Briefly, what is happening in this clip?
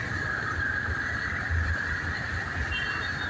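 Steady running of vehicle engines in slow traffic on a flooded road, with auto-rickshaws pushing through standing water. The sound is an even rumble with a constant high whine and no breaks.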